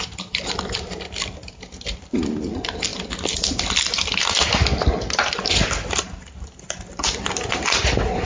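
Plastic battery wrapping being torn and crinkled open by hand, in short, irregular crackles and light clicks with pauses between them.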